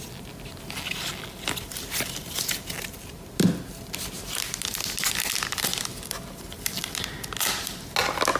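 Trading cards handled in gloved hands, with a soft tap as the stack is set down about three and a half seconds in, then the foil wrapper of a trading-card pack crinkling and crackling sharply as it is picked up and handled.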